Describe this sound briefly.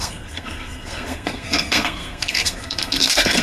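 Small steel parts of a bolted sliding jig being handled and fitted together: nuts, washers and bolts clinking and tapping against the steel angle bracket.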